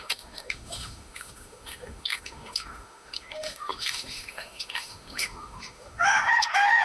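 Close mouth clicks and smacks of a child chewing a soft bread roll. Near the end a rooster crows loudly, drowning out the chewing.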